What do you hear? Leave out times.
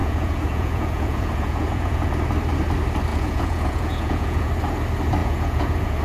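Diesel engine of a Sri Lanka Railways Class S9 diesel multiple-unit power car idling, a steady low hum.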